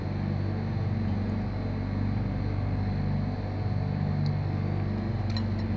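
Steady low hum of equipment in the room, with a few light clinks of a serving spoon against glass buffet bowls near the end.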